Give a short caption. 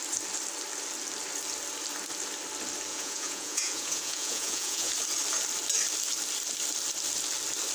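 Onions, garlic and ginger strips sizzling steadily in hot oil in a metal kadai, with a few short clicks of a steel spoon against the pan as they are stirred.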